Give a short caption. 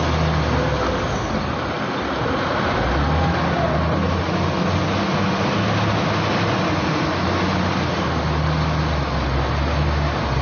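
Diesel engine of a wheel loader with a log grapple working.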